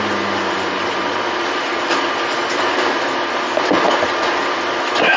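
A person drinking from a plastic cup, with a couple of short swallowing clicks about four seconds in and a brief vocal sound near the end, over a steady hiss.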